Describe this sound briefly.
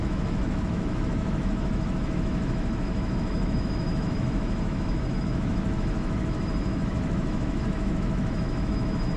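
Helicopter in flight: a steady, unchanging rotor and engine noise with a few thin whines on top, one of them high-pitched.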